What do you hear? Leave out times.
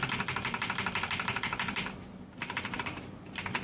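Fast typing on a Razer BlackWidow mechanical keyboard with Kailh-made Razer Orange switches, a dense patter of keystrokes.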